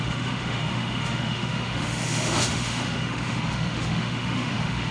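Steady low hum of the workshop's background, with a faint brief scrape or rustle about halfway through.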